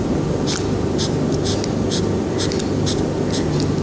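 Felt-tip marker drawing a column of short lines on paper: about a dozen faint, quick strokes, roughly three a second, over a low steady room hum.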